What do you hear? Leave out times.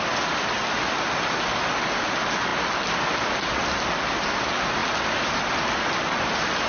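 Steady rain falling on dense tropical garden foliage, a constant hiss of drops on broad leaves.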